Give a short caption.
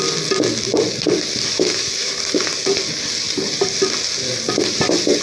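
Sliced onions, green chillies and curry leaves sautéing in hot oil in an aluminium pot, stirred with a wooden spatula. A soft sizzle runs under irregular knocks and scrapes of the spatula against the pot.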